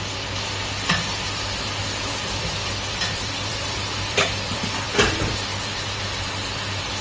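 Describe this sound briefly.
Pork pieces frying in a stainless steel pot over a gas burner: a steady sizzle with short sharp pops scattered through.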